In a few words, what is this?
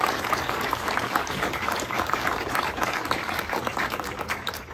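applause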